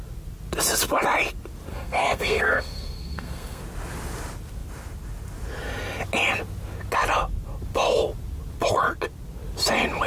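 A man whispering a few short phrases, with pauses between them.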